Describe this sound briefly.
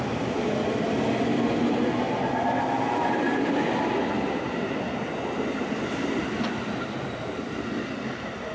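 JR Kyushu 811 series electric train pulling away from the platform and passing close by, its traction motors whining in a glide that rises steadily in pitch as it accelerates.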